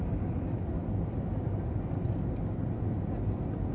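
Steady low rumble of an airliner's jet engines and airflow heard from inside the passenger cabin on the descent to landing.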